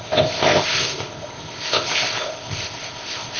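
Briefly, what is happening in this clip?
Irregular light clicks and knocks with brief hissy rustles, like handling noises.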